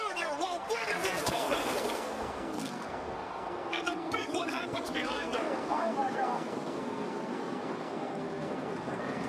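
A pack of NASCAR stock cars' V8 engines running at race speed, their pitch falling as the cars pass, under crowd noise and excited voices; a steadier engine drone fills the second half.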